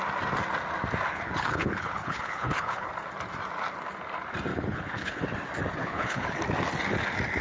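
Plastic toy car pushed by hand along a rough concrete ledge: its small plastic wheels roll with a steady gritty rolling noise and scattered light clicks.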